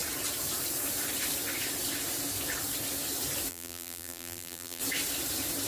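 Kitchen tap running steadily into the sink while hands are rinsed under it. The water cuts off suddenly at the very end.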